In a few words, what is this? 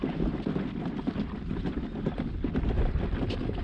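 wind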